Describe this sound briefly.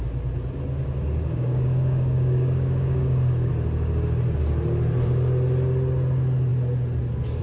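A 2007 New Flyer D40LFR city bus heard from inside while under way: the low drone of its Cummins ISL diesel engine, with a whine from the drivetrain that falls and rises in pitch as the speed changes.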